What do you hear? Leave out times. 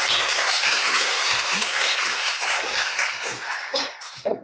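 Audience applauding.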